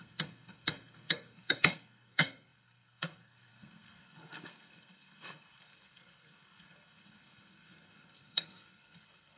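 Knife blade clicking and scraping on a ceramic plate while slicing boiled corned beef: a run of sharp clicks about half a second apart over the first three seconds, then sparse again with two more clicks near the end. A faint steady low hum runs underneath.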